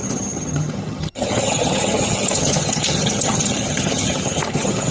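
Batter fritter deep-frying in hot oil in an iron kadai: a steady sizzle with many sharp crackling pops, starting about one and a half seconds in after a faint high steady whine.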